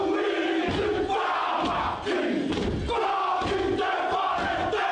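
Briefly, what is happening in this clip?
A Māori haka: a group of men chanting and shouting in unison, with low thumps from stamping feet and slapping between the shouted phrases.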